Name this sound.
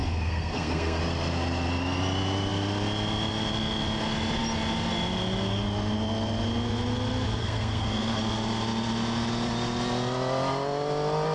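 motorcycle engine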